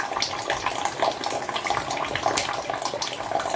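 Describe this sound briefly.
Tap water running steadily onto fish in a tiled sink, with scattered small clicks as scissors cut and trim tilapia.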